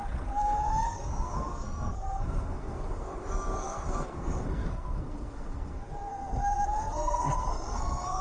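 Electric scooter motor whining, rising in pitch twice as the scooter accelerates uphill, over heavy rumble of riding wind on the microphone.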